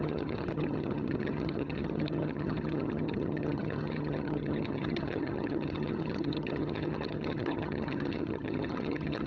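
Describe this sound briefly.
Steady wind rushing and buffeting on a moving action camera's microphone, with scattered small knocks and rattles.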